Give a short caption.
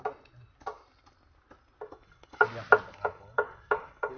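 Knives chopping cassava on a wooden board: a few scattered chops.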